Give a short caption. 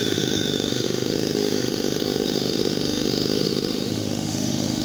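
O.S. FS-26S-CX single-cylinder four-stroke nitro glow model engine running steadily with its jet set rich.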